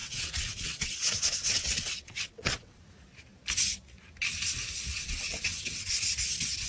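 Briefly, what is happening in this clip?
Foam blending tool scrubbed back and forth over the edges of a paper journal page, working ground espresso into it. A soft, faint rasping in several stretches, with brief pauses between them.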